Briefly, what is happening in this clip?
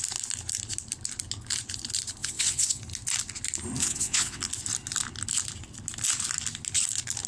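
Wrapper of a 2003 Bowman football card pack crinkling and tearing as it is ripped open: a dense, continuous run of sharp crackles.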